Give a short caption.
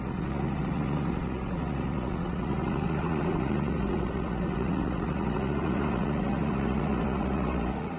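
JCB backhoe loader's diesel engine running under load as it works its front bucket in loose earth.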